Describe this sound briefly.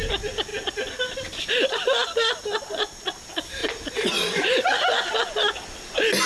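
Low voices and chuckling.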